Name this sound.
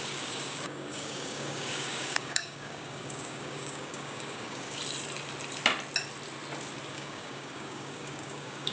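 deep frying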